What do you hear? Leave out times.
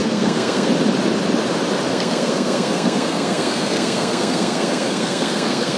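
Ocean surf breaking on a beach.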